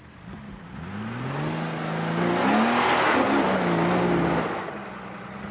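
Jeep Wrangler Rubicon engine revving under load as it climbs a steep dirt slope. The pitch rises over a couple of seconds, then wavers up and down as the throttle is worked. It is loudest as the Jeep passes close, then drops off sharply near the end.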